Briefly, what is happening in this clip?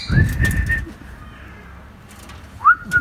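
Hill myna whistling in short clear notes.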